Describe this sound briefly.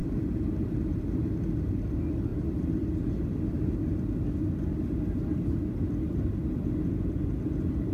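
Steady low rumble of a Boeing 737-800 airliner heard from inside the passenger cabin: engine and airflow noise that does not change.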